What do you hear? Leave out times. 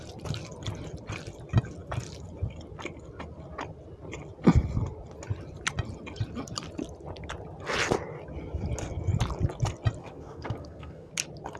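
Wet squelching of fingers kneading rice into curry gravy on a plate, with chewing and lip smacks, a series of irregular small wet clicks throughout.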